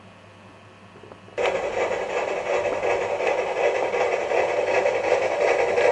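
A model train locomotive's electric motor and gears whirring as it runs along the track. It starts suddenly about a second in and then runs steadily.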